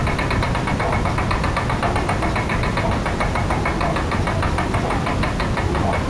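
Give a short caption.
Freehub of a DT Swiss CSW RA 1.0 rear wheel ticking as the wheel coasts.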